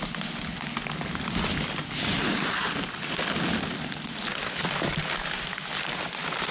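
Crackling and rustling of dry leaves, twigs and gravel on the forest floor being disturbed, with many small sharp clicks and a louder rustle about two and a half seconds in.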